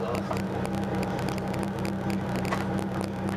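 A Volkswagen MKII Jetta rally car's engine idling steadily, heard from inside the cabin, with frequent light irregular clicks.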